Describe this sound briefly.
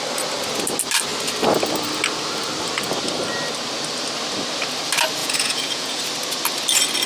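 Metal clinks and clicks of a wrench working the manifold bolts on a Nissan L28 inline-six cylinder head, with clanks of the intake and exhaust manifolds being handled as they are unbolted and taken off. The clinks come in scattered bunches.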